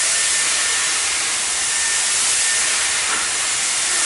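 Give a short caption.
Dyson Airwrap running, a steady hiss of blowing air with a faint high tone, as it dries the roots of the hair.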